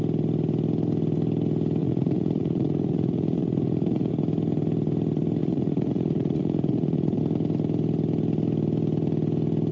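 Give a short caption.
An ATV engine idling steadily, an even low running note with no revving.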